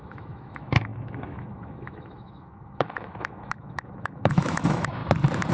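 Aerial fireworks: one sharp bang about half a second in, then scattered pops that thicken into a dense crackle from about halfway through.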